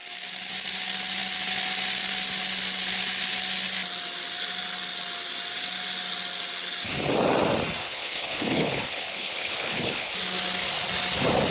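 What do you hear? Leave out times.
Angle grinder with a flap disc running steadily against the steel head of a hammer, sanding and polishing the metal.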